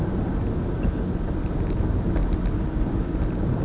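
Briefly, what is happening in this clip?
Steady wind rush and road rumble on the microphone of a camera travelling along a road, with a few faint clicks and rattles scattered through.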